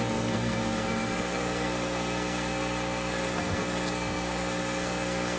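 Steady electrical hum and buzz with many overtones in the church's sound system, unchanging throughout.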